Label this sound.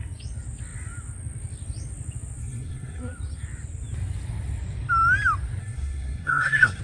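bird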